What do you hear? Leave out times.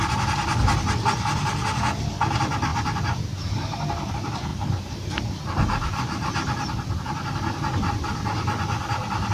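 Graphite pencil scratching on paper in short back-and-forth hatching strokes, over a steady background hum.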